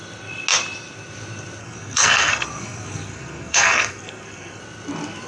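Steel spoon clinking against a non-stick pan as it turns pieces of sweet in sugar syrup, four sharp taps about a second and a half apart.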